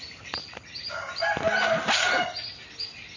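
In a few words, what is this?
bird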